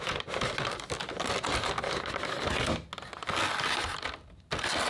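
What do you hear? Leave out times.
Handling and unboxing of a cardboard vinyl-figure box: a few scattered knocks and taps.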